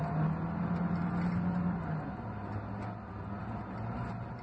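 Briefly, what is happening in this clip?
Scania K380 coach's rear-mounted DC12 06 inline six-cylinder diesel running, heard from inside the coach.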